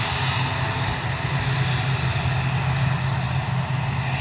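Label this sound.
airliner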